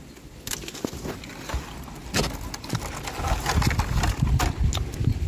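Handling noise from a phone held by a climber in the crown of a coconut palm: irregular knocks, scrapes and rustles as it brushes fronds and nuts, with heavier low thumps in the second half.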